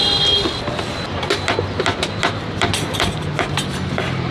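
Chef's knife slicing black olives on a plastic cutting board: quick, sharp taps of the blade on the board, about four a second, starting about a second in.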